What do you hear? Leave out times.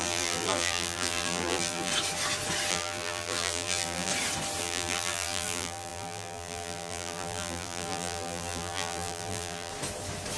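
Pressure washer spraying a high-pressure water jet onto a tractor's metal bodywork, a steady hiss with a constant hum underneath.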